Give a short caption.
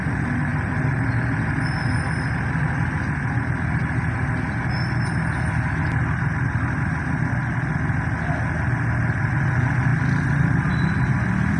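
Diesel multiple unit 8002 (PNR 8000 class, built by INKA) running steadily at idle: an even, low engine hum with no change in pitch.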